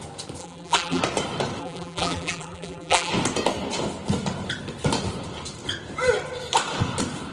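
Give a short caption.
Badminton rally.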